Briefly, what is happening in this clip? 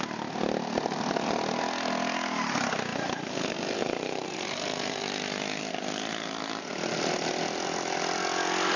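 Several racing riding lawn mowers running hard on their small engines, their pitch repeatedly rising and falling as they rev through the corners.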